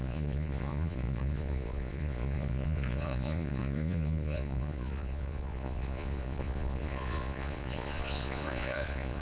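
Outdoor ambience: a steady low rumble with faint voices of people talking nearby, and a single sharp click about three seconds in.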